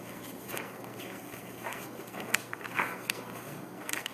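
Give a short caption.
A sheet of paper rustling and being creased as it is folded into a paper airplane: scattered short crinkles and soft taps.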